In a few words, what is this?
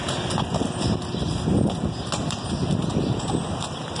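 horse hooves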